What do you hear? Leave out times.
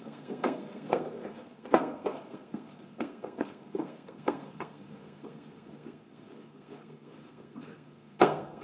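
Plastic rear cover of a twin-tub washing machine being fitted back on and screwed down with a screwdriver: irregular clicks, taps and knocks.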